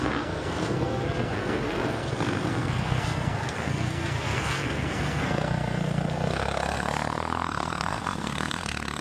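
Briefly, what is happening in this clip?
Motocross motorcycle engines of the 250–450 cc class revving on a dirt track, their pitch rising and falling with the throttle.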